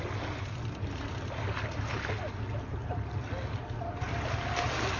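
Boat engine running steadily at low speed, a constant low hum, with faint voices at times.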